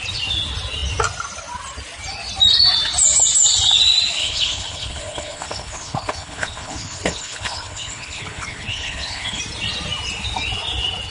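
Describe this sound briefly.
Several birds chirping and singing, in bursts of quick rising and falling calls. Scattered light clicks and taps from a tin can and cardboard being handled.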